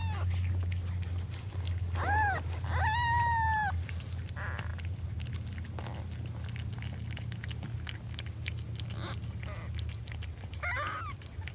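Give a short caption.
Five-day-old kittens mewing in short, thin, high-pitched cries that rise and fall.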